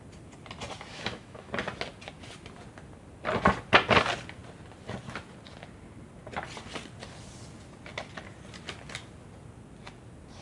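Paper pages of a handmade junk journal being turned and handled by hand: soft rustling and crinkling with light clicks, the loudest page turn about three seconds in.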